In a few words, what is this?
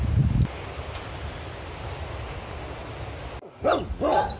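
animal barking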